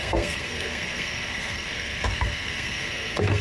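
Light knocks and handling as a plastic funnel is pulled from a wax-coated cardboard tube and the tube is worked over a pot of melted wax, over a faint steady hiss. The loudest bump comes a little before the end.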